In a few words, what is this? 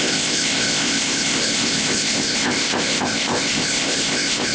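power hammer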